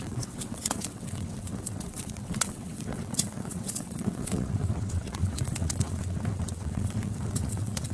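Small fire burning on the melted plastic remains of a mini fan, with irregular sharp crackles and pops over a low steady noise of the flame.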